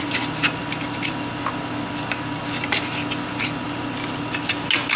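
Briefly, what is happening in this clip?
Light, scattered clicks and taps of the plastic shell and parts of a Logitech M570 trackball mouse being handled and fitted together.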